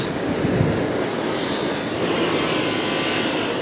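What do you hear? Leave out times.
Bench grinder running with a rusty steel knife blade pressed against its spinning wheel: a steady grinding, scraping noise, broken by several brief gaps.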